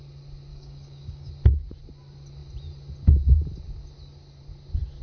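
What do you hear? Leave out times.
Outdoor ambience: a few low thumps on the microphone.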